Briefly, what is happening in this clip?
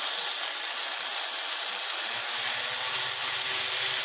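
The electric lift motor and gearing of a 1965 Acosta MTA4 motorised toaster running steadily, whirring as it slowly raises the toast.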